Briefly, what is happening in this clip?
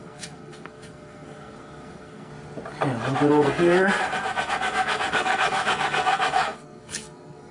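A fret file rasping back and forth across a guitar fret wire in quick, rhythmic strokes, rounding the fret's top back into a crown after levelling.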